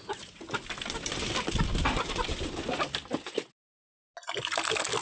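Hens clucking and scuffling about in a coop. The sound cuts out for a moment at an edit about two-thirds of the way through, then wet feed mash slops into a bamboo trough.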